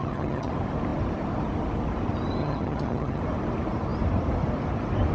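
Steady low rumbling outdoor background noise, with a couple of faint, short, high chirps about two and a half seconds in.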